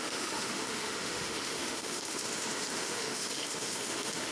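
Coated chicken lollipops deep-frying in a large iron kadai of hot oil, sizzling with a steady dense crackle.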